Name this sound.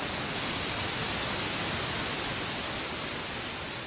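waterfall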